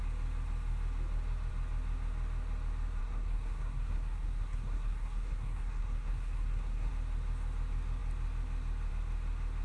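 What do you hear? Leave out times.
Freshly overhauled Volvo D7E six-cylinder diesel in an L120F wheel loader idling steadily at low idle, about 770 rpm, heard from inside the cab.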